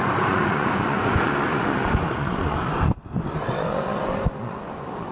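Street traffic with motor scooters riding through an intersection, a steady engine and tyre noise. About three seconds in a sharp click cuts the sound and it drops away, with another click a second and a half later, after which the traffic is quieter.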